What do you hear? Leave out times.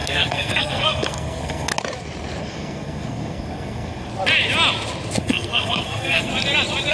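Baseball fielding practice in an open ballpark.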